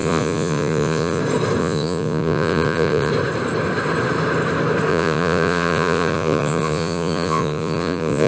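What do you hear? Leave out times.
A heavy diesel earthmoving machine runs hard under load, with a harsh grinding noise over the engine note.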